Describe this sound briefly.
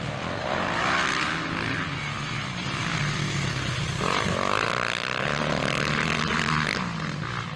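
Motocross bikes racing on a dirt track, their engines revving up and easing off again and again as the riders go by, swelling and fading in loudness.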